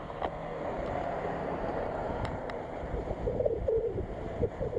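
Subaru Forester engine revving as the car drives through mud, over a rumble of wind on the microphone; a wavering whine rises from about two-thirds of the way in.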